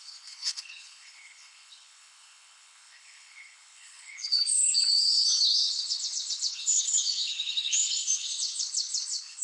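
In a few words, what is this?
bird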